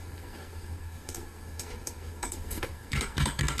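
Computer keyboard typing: a few separate clicks, then a quick run of keystrokes in the last second as the ping command is typed.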